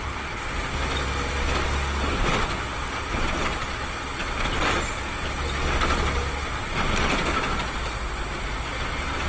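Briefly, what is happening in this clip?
Engine hum and road noise inside a moving car, picked up by its dashcam.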